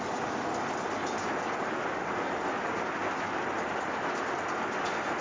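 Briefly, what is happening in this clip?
Olive mill intake machinery running steadily, with a mass of olives rattling and tumbling over a perforated stainless-steel grate and hopper. It makes a loud, continuous clatter of many small hard clicks over a machine rumble.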